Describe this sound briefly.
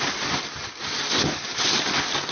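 Plastic air-cushion packing film crinkling and rustling as a Cairn terrier burrows and pushes through it in a cardboard box.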